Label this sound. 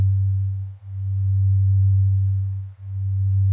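sine tone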